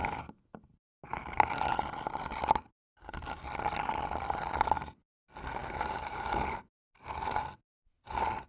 Sound effects > Natural elements and explosions
Rock sliding
A medium sized rock slinding on concrete